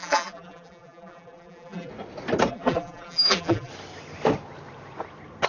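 A parked car's door or rear hatch and gear being handled: a scattered series of short knocks and clunks over a faint steady background.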